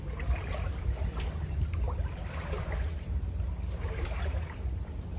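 Water sloshing and trickling irregularly as someone wades through a shallow river, with a constant low rumble underneath.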